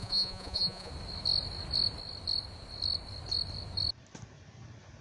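Crickets chirping: a steady high trill with louder chirps about twice a second, cutting off suddenly about three and a half seconds in, leaving only a faint hiss.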